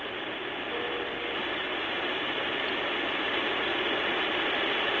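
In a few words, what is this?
buzzer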